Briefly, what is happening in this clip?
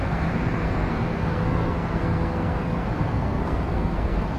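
Steady outdoor traffic rumble.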